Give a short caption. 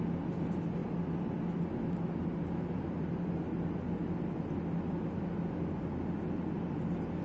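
Boeing 737 cabin noise in flight while climbing: an even, unbroken rush of engine and airflow noise with a low steady hum beneath it.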